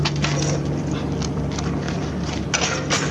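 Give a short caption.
A steady low engine hum, with scattered small clicks and rattles over it.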